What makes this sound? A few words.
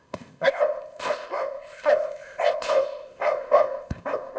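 dog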